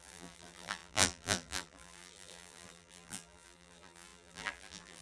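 Handling noises from kitchen items being moved about: a few scattered light clicks and knocks, with a cluster of three between one and two seconds in and two more later.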